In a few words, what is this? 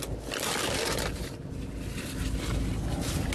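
paper bag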